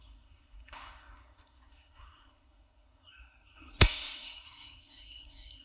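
Sharp metallic clicks from an aluminium pot heating on a portable gas stove. A lighter click comes about half a second in, and a much louder one about three and a half seconds in rings on briefly.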